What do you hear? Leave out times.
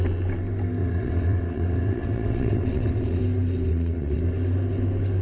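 Scooter engine running at road speed, heard from on board.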